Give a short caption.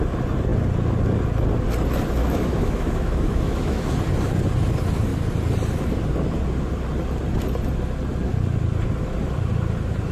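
Riding a motorcycle through city traffic: a steady low rumble of engine and road noise.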